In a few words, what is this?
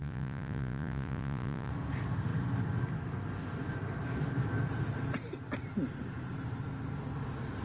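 diesel locomotive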